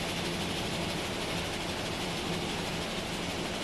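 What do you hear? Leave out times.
Vibrating screen running, shaking shredded aluminium scrap across its deck: a steady machine noise with a faint low hum.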